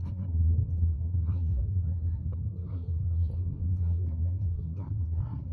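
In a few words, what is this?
car interior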